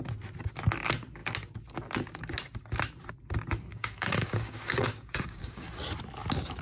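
Fingernails picking at and tearing open a perforated cardboard advent calendar door: a quick, irregular run of sharp clicks, scratches and paper tearing and rustling, loudest and busiest a little past halfway through.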